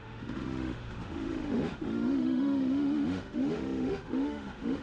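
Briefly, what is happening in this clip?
Dirt bike engine being ridden off-road, its pitch rising and falling again and again as the throttle is opened and rolled off.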